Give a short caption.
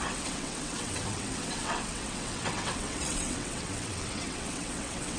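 Sliced onions, tomatoes and green chillies sizzling in hot oil in an aluminium kadai, stirred with a perforated metal spoon that scrapes the pan a few times.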